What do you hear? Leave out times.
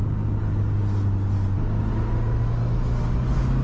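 Lancia Delta Integrale Evo 2's turbocharged four-cylinder engine running under way, its revs climbing and dropping back several times as the car is driven. Brief high-pitched chirps come a few times.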